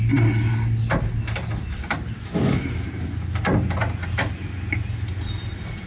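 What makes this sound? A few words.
fuel line fitting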